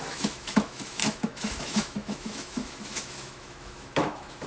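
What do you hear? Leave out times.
Clear plastic packaging bag crinkling and crackling as it is pulled off the hard plastic body of a children's ride-on motorbike, with irregular clicks and knocks from the plastic parts.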